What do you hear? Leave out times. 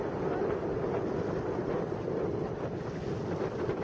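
Steady jet engine noise from a nine-ship formation of Aermacchi MB-339 jets flying past.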